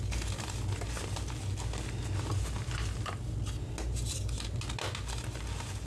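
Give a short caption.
Reformed gym chalk blocks, made of gym chalk, cornstarch, acetone and citric acid, snapped in half and crushed between the fingers: crisp crunching and crumbling.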